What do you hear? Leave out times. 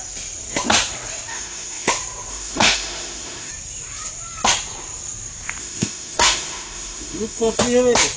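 A heavy wooden mallet pounding bamboo poles into the ground.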